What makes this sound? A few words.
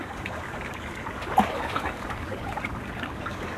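water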